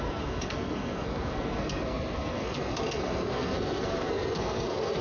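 Plastic sheet extrusion line running: a steady mechanical drone from the extruder drive and motors, a little louder in the second half, with a few sharp light clicks scattered through it.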